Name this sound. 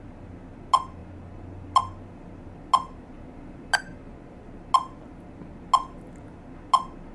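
metronome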